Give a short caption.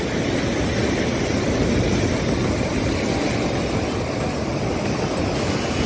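Sea surf washing and breaking over shoreline rocks in a steady rush, with wind rumbling on the microphone.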